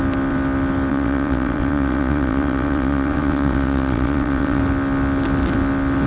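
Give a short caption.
2022 Honda Grom's 125 cc air-cooled single-cylinder engine with a Yoshimura RS9T full exhaust, held flat out at a steady high pitch at its top speed of about 73 mph, with wind rush on the microphone.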